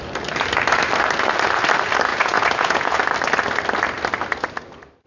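Audience applauding, many hands clapping at once. It starts about half a second in and dies away near the end.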